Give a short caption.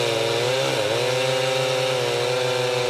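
Homelite two-stroke chainsaw at full throttle cutting through a round of very hard, dry firewood.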